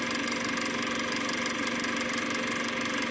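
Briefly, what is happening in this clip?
A steady, unchanging mechanical hum, like a motor running, with a few constant tones and a noisy hiss behind them.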